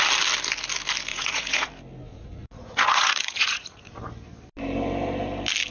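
Car tyre rolling over a plastic bag of crunchy corn snacks, a dense crunching and crackling that lasts about two seconds. Shorter loud crunches follow a little after two and a half seconds in and again near the end, as other objects, among them a plastic toy, are crushed under the tyre.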